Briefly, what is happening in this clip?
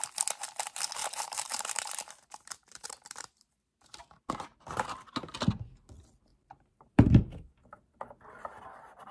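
Preparing an instant stick drink at a table.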